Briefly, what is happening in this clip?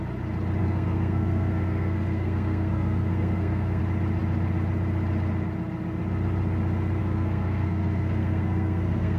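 Narrowboat's inboard diesel engine running steadily at cruising speed, a constant low drone.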